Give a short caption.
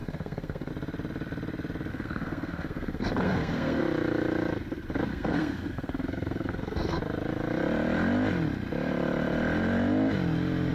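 Dirt bike engine heard close up from the bike itself. It idles steadily.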